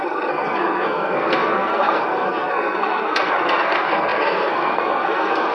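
Car driving on a gravel road, heard from inside the cabin: steady tyre and road noise, with a few sharp ticks about one and three seconds in.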